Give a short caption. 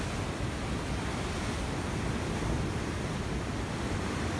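Heavy sea surf breaking against a stone breakwater and seawall: a loud, steady rush of crashing waves and spray.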